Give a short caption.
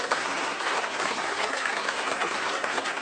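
An audience applauding: many people clapping at once, holding a steady level.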